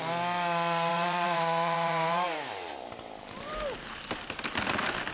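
Chainsaw engine revving up, held at high speed for about two seconds, then dropping off. A few clicks and crackles follow near the end.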